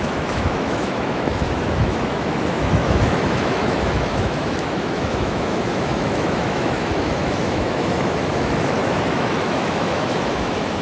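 Steady rush of surf washing onto a sandy beach, with low wind rumble on the microphone, strongest about two and a half seconds in.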